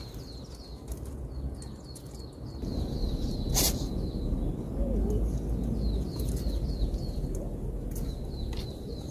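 Small birds chirping in quick repeated runs over a steady low outdoor rumble, with one sharp click about halfway through. Near the end a cat meows once.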